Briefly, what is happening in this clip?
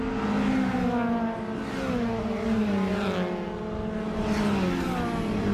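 Racing car engines at full throttle, an orange Mini among them, their pitch repeatedly climbing and dropping with gear changes as the cars run down the straight past the listener.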